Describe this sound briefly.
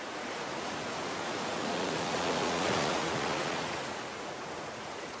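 Ocean waves washing onto a beach.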